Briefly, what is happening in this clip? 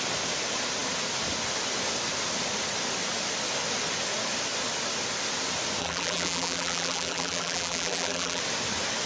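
Waterfall pouring down a layered rock face into a pool: a steady, loud rush of falling water that holds constant throughout.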